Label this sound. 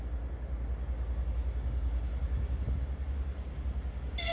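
train horn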